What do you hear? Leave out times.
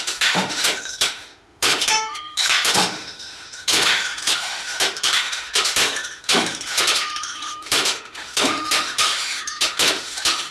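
Improvised scrap-metal noise jam: several people beating metal junk and glass with hammers and rods, a loud, dense, irregular clatter of metal clanks, thunks and breaking glass.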